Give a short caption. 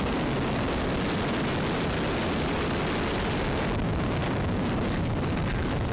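Motorboat running under way, with heavy wind blasting across the phone's microphone; loud and steady throughout.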